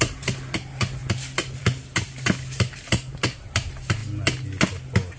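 A fast, even run of sharp clicks or taps, about four a second, over a low steady hum.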